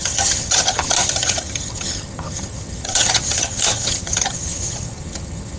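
Irregular sharp clicks and light knocks, loudest twice about a second in and twice around three to four seconds in, then thinning out.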